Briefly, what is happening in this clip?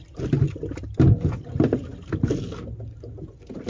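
Fishing handline being hauled in hand over hand aboard a small boat: rustling of line and hands.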